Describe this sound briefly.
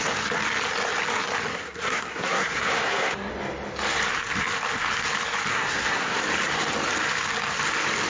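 Small green limes rubbed and rolled by hand with coarse salt in a bowl: a continuous gritty scraping and rustling of fruit and salt grains against the bowl, made of many quick strokes.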